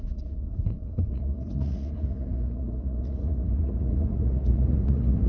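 Four-wheel-drive vehicle wading through a river ford, heard from inside the cabin: a steady low engine rumble with water noise, a few sharp knocks, and a gradual rise in loudness toward the end.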